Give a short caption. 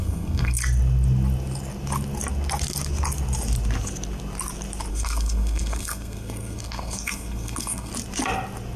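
Chewing and biting while eating rice and fried chicken by hand, with scattered crunches and short clicks.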